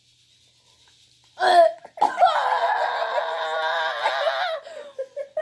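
Two young women laughing, starting about one and a half seconds in: a short burst, then a long high-pitched peal of laughter of about two and a half seconds, and another outburst near the end.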